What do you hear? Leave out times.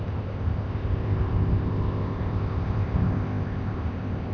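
Diesel transit buses idling and moving at a bus bay, among them a New Flyer D40LFR with a Cummins ISL engine, a steady low rumble.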